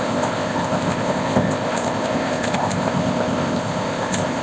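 Steady background noise with a few faint, light ticks from bare copper wire being handled against switch terminals.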